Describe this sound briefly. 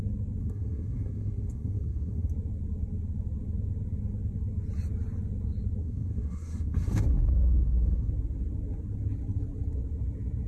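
Vehicle engine idling, a steady low rumble heard from inside the cab.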